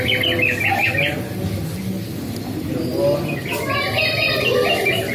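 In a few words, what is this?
bird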